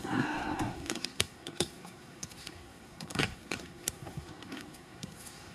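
Trading cards in clear plastic toploaders being handled and shuffled: scattered light plastic clicks and taps, the sharpest about three and a half seconds in.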